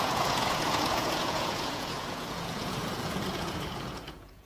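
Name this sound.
toy train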